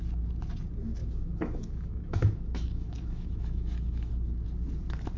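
Paper baseball cards being thumbed off a stack one at a time: soft flicks and slides of card stock, with a couple of sharper flicks about one and a half and two and a half seconds in, over a steady low hum.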